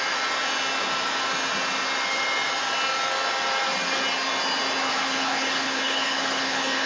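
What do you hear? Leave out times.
Electric heat gun running steadily, its fan blowing with a constant hum, as it heats window tint film on a car's side window.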